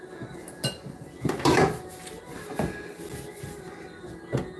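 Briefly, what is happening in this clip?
Kitchen handling clatter: a handful of knocks and clunks of dishes or utensils being moved.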